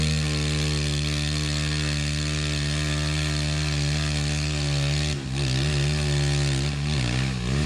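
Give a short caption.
A trials motorcycle engine running at a steady pitch.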